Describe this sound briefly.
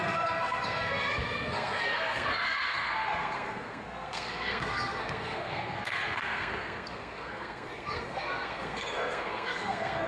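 Basketball bouncing on a hardwood gym floor amid indistinct voices of players and spectators in a large reverberant gym.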